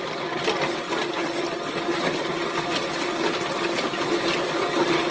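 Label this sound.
chicken plucker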